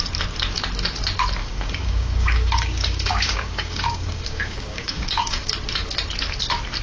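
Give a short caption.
Domestic cat lapping water from a filled bathtub.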